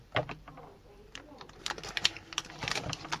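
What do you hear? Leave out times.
Crinkling and rustling of crinkly sweet packaging being handled close to the microphone.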